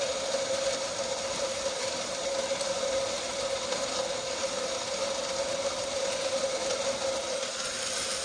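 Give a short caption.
Scattered metallic clinks and rattles of metal parts being handled.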